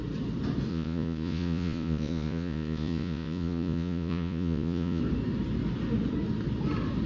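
A steady low rumble of background noise that holds at an even level, with no distinct strikes or tones in it.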